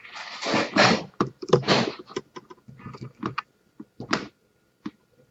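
Rustling and scattered light clicks of multimeter test leads and probes being handled, with the clicks thinning out after a few seconds.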